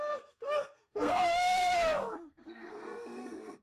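A person's mock cries of pain: two short cries, then a long, loud, high scream held for over a second that falls away at its end, followed by a lower, strained groan.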